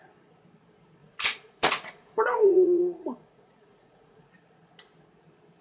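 Slide of an old Colt 1911 .45 pistol racked back and let go: two sharp metallic clacks about half a second apart, working the action to eject a chambered cartridge. A man's short wordless vocal sound follows, and a single light click comes near the end.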